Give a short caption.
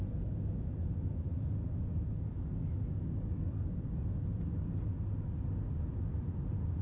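Steady low rumble of vehicle cabin noise.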